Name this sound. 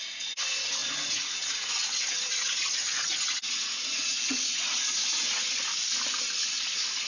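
kitchen tap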